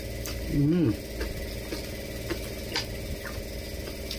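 Crispy pata skin (deep-fried pork knuckle) crunching as it is bitten and chewed close to the microphone: a few sharp crackles, the loudest about three seconds in. A short hummed "mm" comes about a second in.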